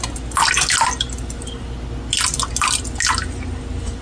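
Liquid fabric dye dripping slowly from a tilted bottle into a pot of water: about five faint, short drips, spread out.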